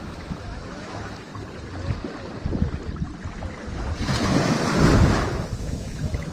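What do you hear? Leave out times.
Ocean surf washing ashore over a steady low rumble.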